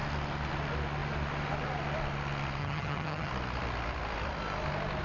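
Farm tractor's diesel engine running loudly with a steady low note, which breaks up about three and a half to four and a half seconds in.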